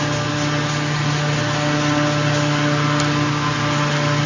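Aerosol spray-paint can hissing in short passes as paint is sprayed onto a cast-iron bench vise, over a steady low electrical-sounding hum.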